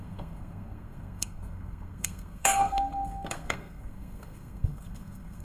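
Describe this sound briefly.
Stainless steel mixing bowl clinking again and again as a carcass is worked in it, about seven knocks spread out, some ringing briefly, over a steady low hum.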